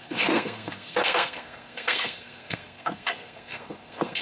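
Steel shaft and bearing clinking and scraping against each other and the bench vise as the bearing is worked onto the shaft: a series of sharp metallic clatters, the loudest in the first two and a half seconds, then smaller clicks.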